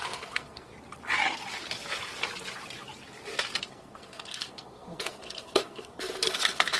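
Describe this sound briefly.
Water sloshing and splashing in a tin can as a hand stirs it, with small copper shot pieces clinking against the can's metal sides.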